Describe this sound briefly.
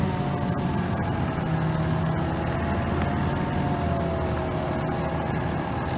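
Heavy tractor-trailer truck's diesel engine running at low speed while pulling a heavily loaded low-bed trailer, with a whine that slowly wavers in pitch.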